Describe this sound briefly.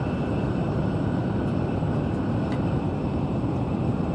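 Interior running noise of an N700-series Shinkansen bullet train at speed, heard inside the passenger car: a steady low rumble and hiss, with a couple of faint clicks.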